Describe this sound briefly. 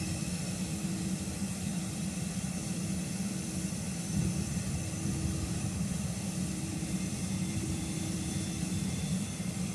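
Electric multiple unit pulling in and braking to a stop.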